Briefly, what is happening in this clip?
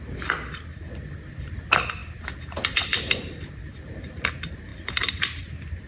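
Parts of a Hilti reciprocating saw clicking and clinking as they are handled and fitted back together by hand during reassembly.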